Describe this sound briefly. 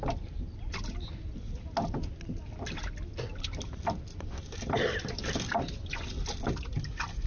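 A cast net being shaken out and fish picked from its mesh onto a plastic sheet in a wooden boat: irregular sharp taps, rustles and crinkles, over a low steady rumble.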